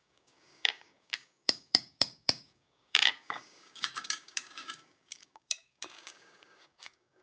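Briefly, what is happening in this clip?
Light metal-on-metal taps and clinks as a turned collar and the bar of an anvil hold-down clamp are seated in the anvil's pritchel hole.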